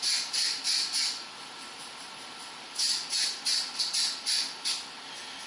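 Quick puffs of breath through the nose and mouth, about three a second, in two bouts of a second or two each, like stifled laughter.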